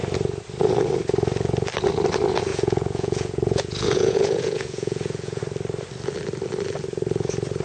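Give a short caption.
Tonkinese cat purring right up against the microphone. The purr swells and fades in waves with its breathing.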